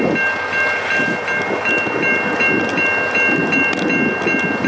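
Level crossing warning bell ringing steadily in rapid repeated strokes, about three a second, over an uneven low rumble.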